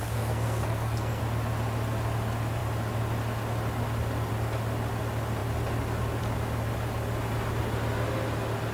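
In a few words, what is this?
car engine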